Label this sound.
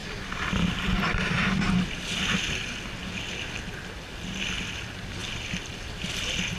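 motorboat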